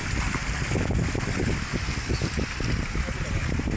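Storm wind buffeting the microphone in irregular gusts, with a faint steady hiss of heavy rain behind it.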